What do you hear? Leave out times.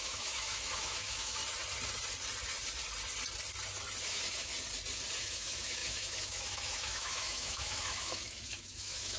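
Wet squishing as raw chicken is rubbed with olive oil between plastic-gloved hands in a glass bowl.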